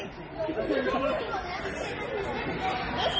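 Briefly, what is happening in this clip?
Overlapping voices of several people talking and calling out at once in a sports hall.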